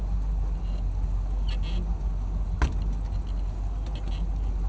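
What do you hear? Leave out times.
Steady low hum of a small boat's engine idling.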